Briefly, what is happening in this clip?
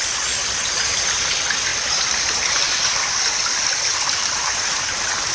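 Small stream running over stones, with a steady high insect drone throughout.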